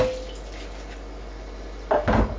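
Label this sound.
water tap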